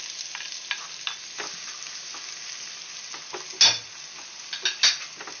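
Chopped onions, cumin seeds and dried red chillies sizzling in hot oil in a nonstick pan, stirred with a wooden spatula that scrapes and clicks on the pan. There are two louder knocks, about three and a half and five seconds in.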